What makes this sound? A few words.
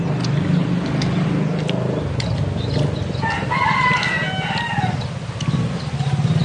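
rooster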